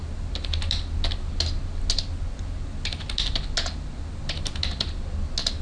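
Computer keyboard typing: irregular keystrokes in short runs, over a steady low hum.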